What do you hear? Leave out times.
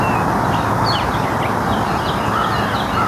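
Outdoor dawn ambience.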